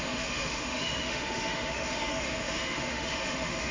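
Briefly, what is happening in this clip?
A 300-size napkin paper folding and two-colour printing machine running steadily: a constant mechanical hum with several steady whining tones.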